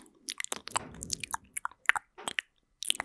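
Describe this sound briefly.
Close-miked ASMR mouth sounds: rapid wet clicks and smacks.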